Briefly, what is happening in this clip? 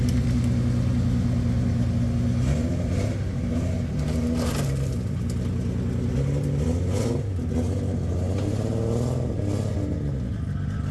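A vehicle engine running loud and steady, its revs holding.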